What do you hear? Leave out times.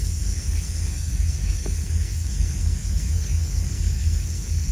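Outdoor ambience: a steady low rumble with a faint high hiss over it and a few faint, scattered ticks.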